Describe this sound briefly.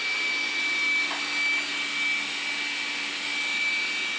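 Dreametech D10 Plus robot vacuum running, a steady whir of its suction fan with a high whine over it, as it drives across a hard floor.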